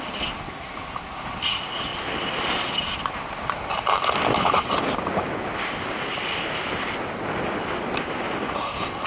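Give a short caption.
Airflow rushing over the camera's microphone during a tandem paraglider flight.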